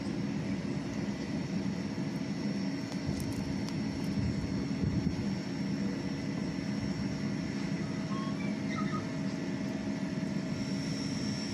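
Steady roar of a small metal-melting furnace's electric air blower, with a constant motor whine, running while molten aluminium is poured into a lost-foam sand mould.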